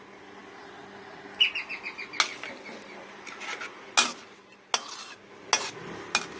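Metal spatula knocking and scraping against a stainless steel wok while stirring a thick chilli sambal, with several sharp clanks roughly a second apart. About one and a half seconds in there is a quick run of high chirping clicks.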